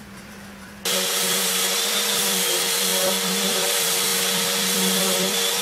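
A random orbital sander with a dust-extraction vacuum on its hose starts suddenly about half a second in, then runs steadily over an oak slab: an even hiss with a steady hum underneath.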